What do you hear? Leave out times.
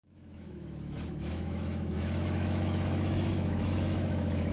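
Off-road 4x4's engine running at steady revs while driving, heard from on board.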